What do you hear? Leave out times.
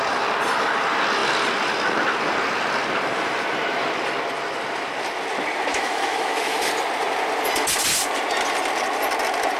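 Canadian National EMD 'Geep' diesel road-switchers running as they pull a cut of covered hopper cars past, a steady engine drone mixed with wheels clacking over the rail joints.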